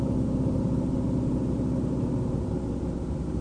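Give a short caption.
Fiat Ducato van's 160 hp diesel engine and tyre noise heard from inside the cab while driving at a steady speed.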